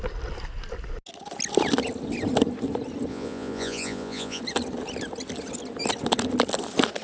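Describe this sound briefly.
Seawater sloshing and bubbling against a waterproof action camera held at the surface. First comes a low rumbling wash.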